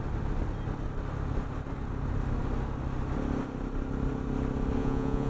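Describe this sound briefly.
Riding a motorcycle in traffic.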